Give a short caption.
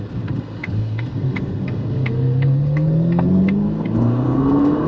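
Ferrari SF90 Stradale's twin-turbo V8 heard from inside the cabin, accelerating hard through the gears.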